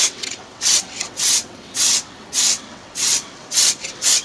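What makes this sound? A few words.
spray can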